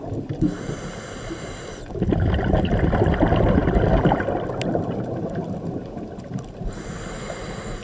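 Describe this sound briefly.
Scuba diver breathing through a regulator underwater: a short hissing inhale.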